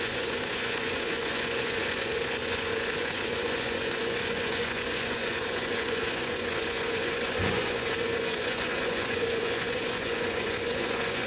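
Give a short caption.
Flux-cored arc welding with E71T-8 (NR-232) self-shielded wire on a horizontal fillet weld: the arc burns continuously, a steady hiss with a steady hum underneath.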